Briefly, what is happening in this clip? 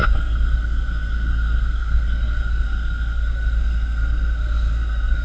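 Fire engine running at the scene with its pump supplying a hose line.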